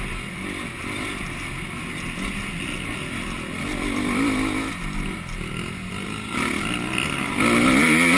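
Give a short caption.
Motocross bike engine revving hard, its pitch climbing and dropping over and over as the rider accelerates, shifts and backs off, heard from on the bike itself.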